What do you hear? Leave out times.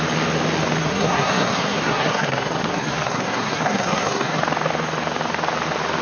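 Military turbine helicopter running.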